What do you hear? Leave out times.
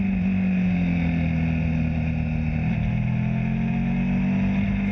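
Suzuki SV V-twin motorcycle engine under way, its pitch rising and falling again and again as the throttle opens and closes through the bends.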